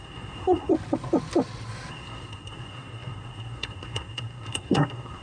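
Low, steady hum of a car engine idling. About half a second in come a few short voice sounds, and near the end a single brief low burst.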